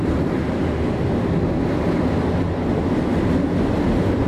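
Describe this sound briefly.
Keio 9000 series train heard from inside the car as it gathers speed.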